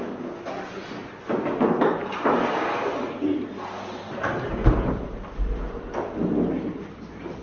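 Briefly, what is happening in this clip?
Scattered knocks, bumps and scraping in a hall, typical of set pieces being moved about on a darkened stage.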